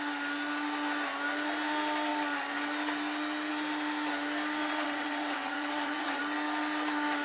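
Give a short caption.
Electric hand blender whipping cream in a bowl, its motor running steadily at high speed, the pitch dipping briefly a few times.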